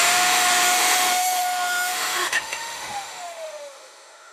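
DeWalt DWD520 corded hammer drill hammer-drilling into a concrete block with a 3/8-inch masonry bit: rough hammering noise over a steady motor whine. About two and a half seconds in there is a knock and the whine rises briefly, then the trigger is released and the motor coasts down with a falling whine that fades away.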